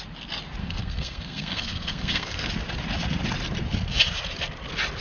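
Wind buffeting the microphone as a steady low rumble, with a few faint scratches and rustles of baby rabbits shuffling against each other in a cardboard box.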